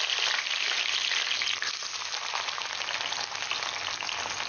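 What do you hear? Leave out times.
Tempering seeds crackling with scattered pops in hot oil in an aluminium kadai.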